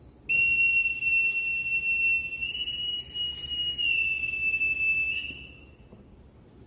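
Boatswain's pipe sounding one long high note for about five seconds, stepping up slightly in the middle and back down before it tails off: the call piping an arriving officer aboard with side honors.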